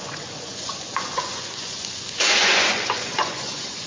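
Diced vegetables frying in a small pan, with a low steady sizzle and a few light knocks of a wooden spatula against the pan. About two and a half seconds in there is a loud half-second burst of sizzling.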